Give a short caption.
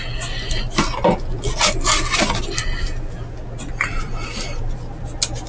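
Baseball cards being handled and stacked on a mat: faint scattered slides, taps and clicks of card stock.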